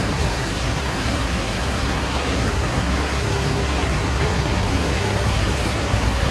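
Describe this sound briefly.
Canal boat's engine running steadily with the boat under way: a steady low rumble beneath a rushing hiss.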